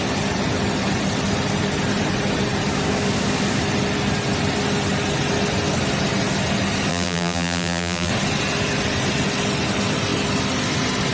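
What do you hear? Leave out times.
Stainless steel tube mill running, with steel strip passing through its forming rolls: a loud, steady machinery noise with a constant low hum underneath.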